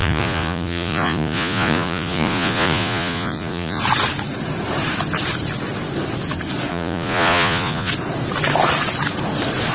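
Hands crumbling wet sandy blocks into water in a plastic basin and squishing the muddy slurry: sloshing and squelching with a few louder swishes.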